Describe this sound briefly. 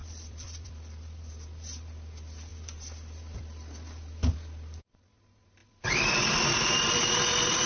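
Scattered light knocks and clicks from ingredients being handled into a plastic food processor bowl.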